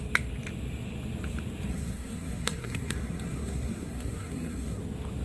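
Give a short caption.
Cat eating dry kibble from a plastic bowl: scattered sharp crunches at irregular moments, over a steady low hum.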